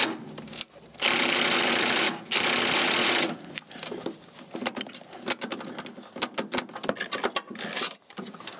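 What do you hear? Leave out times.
Socket ratchet working an engine mount bolt: rapid ratchet clicking and metal-on-metal tool knocks.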